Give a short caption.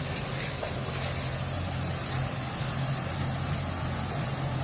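Steady low hum of a distant engine, unchanging throughout.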